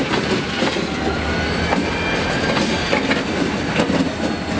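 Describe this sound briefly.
A train passing close by.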